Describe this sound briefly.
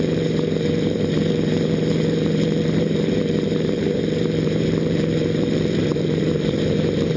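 Sikorsky S-58C helicopter's engine and rotor running steadily in flight, close up from a camera mounted on the aircraft, as it carries an HVAC unit slung on a long line.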